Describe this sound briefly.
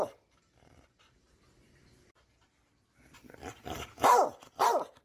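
A brindle pit bull–type dog barking up at someone.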